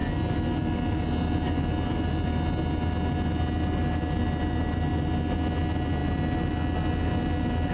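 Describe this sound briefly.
Boeing 737 turbofan jet engines heard from inside the cabin during the climb after takeoff: a steady low rumble with several steady whining tones above it, unchanging throughout.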